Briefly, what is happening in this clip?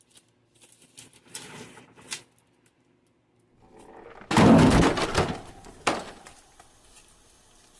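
Plastic packaging being handled: a few short rustles.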